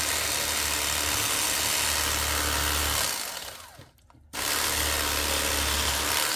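Electric fillet knife cutting through a catfish, its motor running with a steady buzz. It starts just after the beginning, winds down when released about three seconds in, and starts again about four seconds in.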